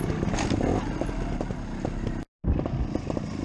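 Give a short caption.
Scorpa 250 two-stroke trial motorcycle engine running at low revs, its revs rising and falling as the bike is ridden slowly over rough forest ground, with rattling from the bike.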